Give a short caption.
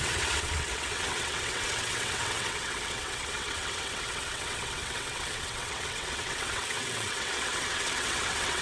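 Hot oil sizzling steadily in a steel cooking pot as whole spices fry in it.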